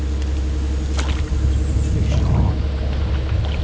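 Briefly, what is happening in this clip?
Steady low rumble of a JCB digger's diesel engine running in the distance.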